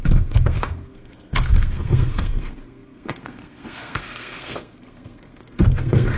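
Cardboard product box being opened and handled, with scattered knocks, scrapes and rustling of packaging as a UV light fixture is pulled out. The loudest handling noises come near the end.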